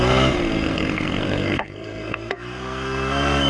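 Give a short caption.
Honda CRF230F trail bike's single-cylinder four-stroke engine being ridden off-road, revving up and easing off several times as the throttle opens and closes. Occasional sharp knocks and clatter come from the bike on the rough trail.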